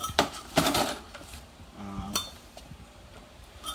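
Small hard objects clinking and knocking together as items are handled and rummaged through, with a few sharp knocks in the first second and a half, then quieter.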